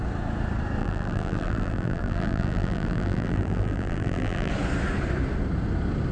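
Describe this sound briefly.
Steady engine and road noise from a vehicle driving along a road, heavy in the low end.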